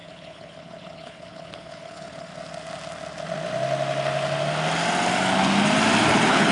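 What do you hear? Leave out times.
Audi Q7 3.0 TDI quattro's V6 diesel driving toward the listener.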